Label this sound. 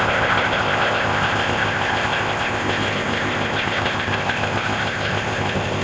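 tractor engine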